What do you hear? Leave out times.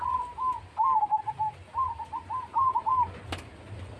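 Zebra dove (perkutut) cooing over and over.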